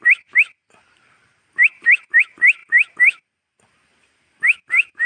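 A person making quick kissing squeaks to call a cat: three runs of short, rising chirps, about three a second, with brief pauses between the runs.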